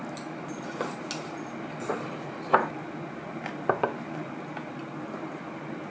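Chopsticks and bowls clicking and knocking against each other and the wooden tray during a meal: about half a dozen light clicks, the loudest about two and a half seconds in, over steady background noise.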